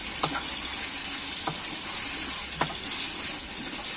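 Food frying with a steady sizzle in a metal pan, stirred with a spatula that clicks sharply against the pan a few times.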